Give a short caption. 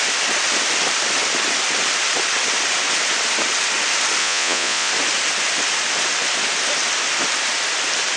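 Loud, steady rush of wind and moving water.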